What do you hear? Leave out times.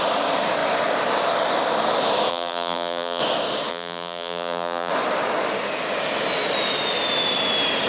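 Dassault Mirage fighter's turbojet running loud and steady, a dense roar with a high whine on top.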